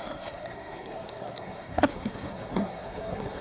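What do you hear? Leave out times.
Handling noise of a cordless phone handset and the camera over a steady low background hum.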